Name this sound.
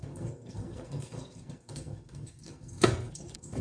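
knife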